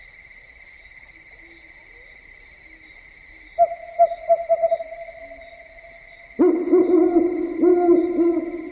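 Owl hooting: a quick run of short hoots about three and a half seconds in, then a louder, lower bout of calls from about six and a half seconds in, and another quick run of hoots near the end. A steady high-pitched drone runs behind.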